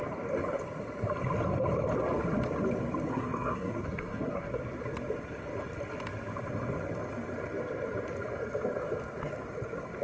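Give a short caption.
Underwater recording of steady gurgling and rushing water with air bubbles, over a faint steady hum.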